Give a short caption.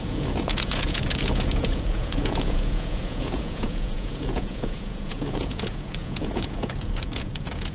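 Rain pattering and crackling steadily on the car's windshield and roof, heard from inside the moving car, with the hiss of tyres on the wet road and a low hum underneath.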